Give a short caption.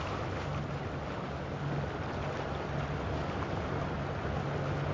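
Boat engines running under way, with water rushing along the hull.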